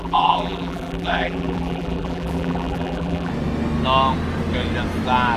Porto, R. de S. Catarina - beggar
beggar at rua de santa catarina. many beggars, blind fortune sellers and handicaped people on the streets
Oporto, Portugal